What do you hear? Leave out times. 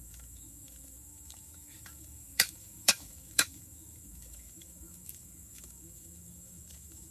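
Cleaver chopping garlic on a wooden log chopping block.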